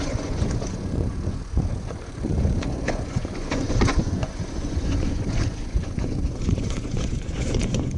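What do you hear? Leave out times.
Wind buffeting the camera microphone while riding a single-speed Specialized Crave SL hardtail mountain bike fast down rocky dirt singletrack, with the tyres rumbling over dirt and rocks and the bike rattling in frequent sharp clicks and knocks.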